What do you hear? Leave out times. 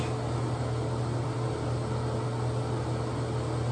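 Steady hum and whir of a ventilation fan, even and unchanging, with a few faint ticks.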